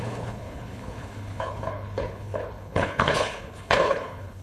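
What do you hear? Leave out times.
A drywall compound tube being filled with cornice cement from a bucket: a run of short wet squelching sounds.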